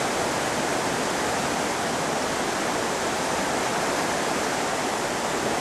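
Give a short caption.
Fast-flowing floodwater of the Guadalupe River rushing and churning around half-submerged tree trunks: a steady, unbroken rush of water.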